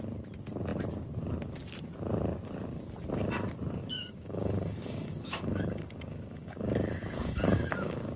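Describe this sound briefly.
Kitten purring close up, swelling and fading with each breath in a steady rhythm.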